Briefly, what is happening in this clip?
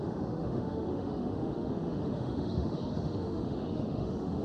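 Steady wash of noise from a boat under way, its motor and the water running together.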